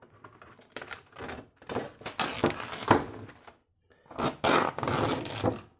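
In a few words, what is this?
canvas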